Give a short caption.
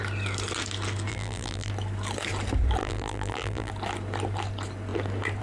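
Close-miked biting and chewing of crunchy pan-fried vegetable dumplings: the crisp fried skins crackle in quick sharp crunches.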